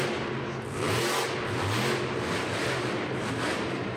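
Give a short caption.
Monster truck engine running hard and revving across the dirt.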